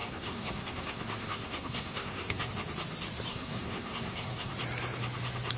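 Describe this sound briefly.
A dog panting quickly and steadily.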